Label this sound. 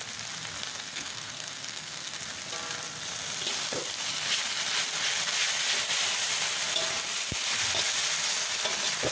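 stir-frying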